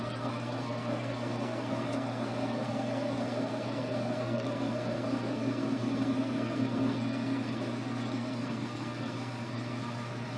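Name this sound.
metal lathe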